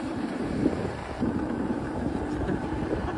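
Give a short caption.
Snowboard and ski edges sliding and scraping over packed snow, a steady rushing scrape, with wind buffeting the microphone.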